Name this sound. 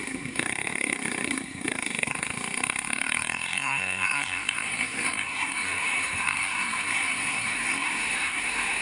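motorcycle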